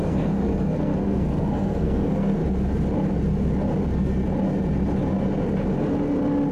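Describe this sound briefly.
SVARZ-MAZ-6235.00 trolleybus in motion, heard from inside: a steady rumble and hum from the running gear and body. Over it, the electric traction motor whines in stretches.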